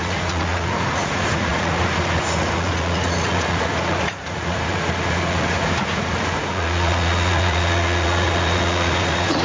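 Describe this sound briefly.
Liebherr R 960 Demolition crawler excavator working: its diesel engine runs steadily under load with hydraulic noise, and a few knocks come from the bucket digging and dumping soil and stones.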